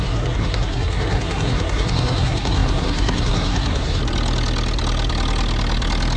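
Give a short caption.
Ferguson TE-20 tractor's four-cylinder TVO engine running steadily.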